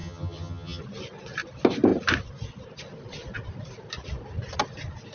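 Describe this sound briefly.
Scattered small clicks and taps from a wire and plug-in connector being handled and fitted to an LED on a mini IPS controller board.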